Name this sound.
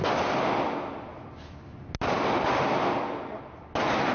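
pistol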